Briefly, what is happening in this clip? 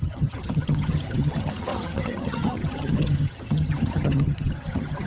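Canoe paddling on a river: water splashing and lapping close by as paddles stroke through it.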